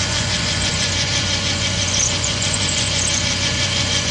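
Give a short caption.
Farm tractor engine running steadily, with short high-pitched squeaks coming and going over it through the first two-thirds.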